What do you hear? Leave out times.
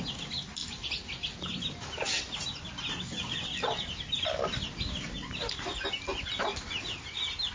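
A brood of chicks peeping rapidly and continuously in high, short notes, with a hen clucking now and then and a few sharp knocks.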